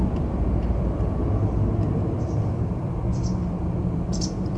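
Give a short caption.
Eurasian tree sparrows chirping.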